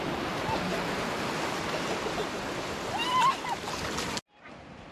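Surf washing up the shallows in a steady rush of water, with a small child's short high squeal about three seconds in. Near the end the sound drops out abruptly and returns as a quieter rush of waves.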